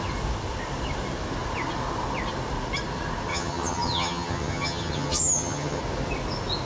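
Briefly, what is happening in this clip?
Birds calling over a steady background hiss.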